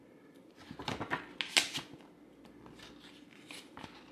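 Paper booklet pages rustling as a catalog and an instruction manual are handled and leafed through by hand, in two short spells about a second in and near the end.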